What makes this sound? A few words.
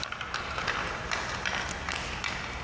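hockey puck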